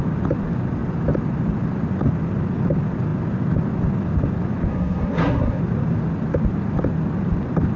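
Computer mouse clicking about ten times at an irregular pace, roughly one click every half second to second, over a steady low hum.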